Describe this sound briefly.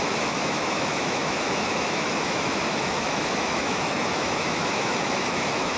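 Steady rush of a river flowing over a shallow gravel bed.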